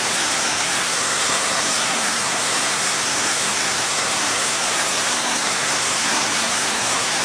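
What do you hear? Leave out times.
Amicalola Falls, a tall waterfall cascading down steep rock, rushing with a steady, even roar of falling water.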